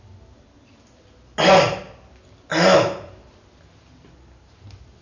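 A man clearing his throat loudly twice, in two short coughs about a second apart.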